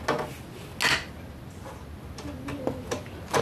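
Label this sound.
cordless drill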